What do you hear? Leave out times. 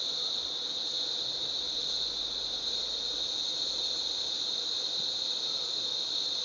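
Dense chorus of rainforest insects: a steady, shrill high-pitched buzz that does not let up.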